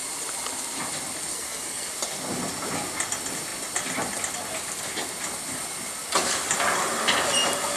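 Class 52 steam locomotive 52 8079 standing in steam, hissing steadily. There is a louder rush of steam about six seconds in that lasts under two seconds.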